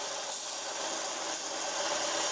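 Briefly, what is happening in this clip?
Benchtop combination belt and disc sander running while a small metal guard piece is held against the belt and ground, a steady grinding hiss over the machine's hum.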